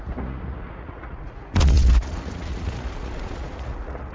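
A loud explosion-type blast about two seconds in, followed by a lingering low rumble.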